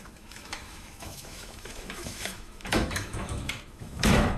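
Wooden gun-cabinet door being opened and handled: light clicks and knocks of wood, with a louder knock a little after four seconds.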